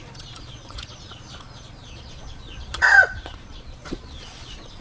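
Chickens clucking, with one loud, short squawk about three seconds in, over faint high chirping.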